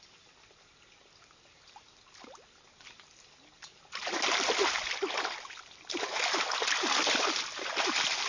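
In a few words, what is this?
water splashing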